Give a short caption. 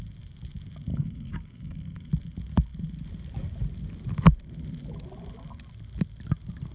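Muffled underwater sound as picked up by a camera held under the sea: a steady low rumble of moving water with scattered sharp clicks and knocks, a few gurgling swoops, and a faint steady high whine.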